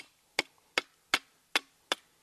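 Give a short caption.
A wooden baton striking the top of a Cold Steel Special Forces shovel's steel blade to split a stick.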